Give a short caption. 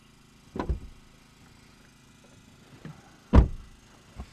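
A few soft thumps and rustling as people shift about on a blow-up mattress in the back of a car.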